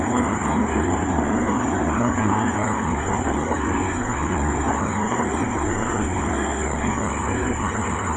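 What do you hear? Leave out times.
Diesel engine of a heavy road-construction machine running steadily.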